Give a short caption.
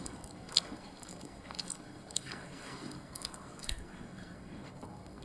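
A person eating close to the microphone.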